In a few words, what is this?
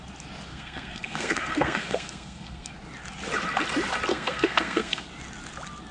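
fishing reel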